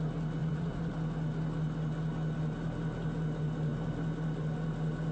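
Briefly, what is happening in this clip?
Volvo Penta 5.0 GXi fuel-injected V8 sterndrive engine running steadily on its trailer, with a garden hose supplying the cooling water.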